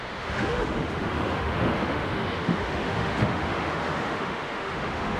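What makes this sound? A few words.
ocean surf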